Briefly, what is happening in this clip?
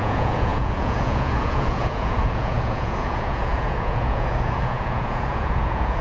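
Steady wind rumble on a handlebar-mounted camera's microphone, with tyre noise from an e-bike rolling along a tarmac path.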